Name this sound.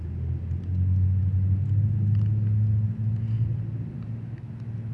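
car engine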